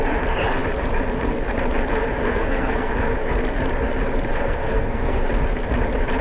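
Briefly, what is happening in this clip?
Mountain bike riding along a dirt track: a steady rumble of tyres rolling over packed dirt and sand, with wind on the microphone.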